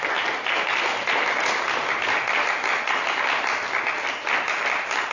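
Audience applauding, a dense patter of many hands clapping that dies away at the very end.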